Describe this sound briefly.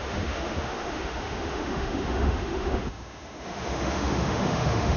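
Hurricane wind and rain, a steady noisy rush with wind buffeting the phone microphone.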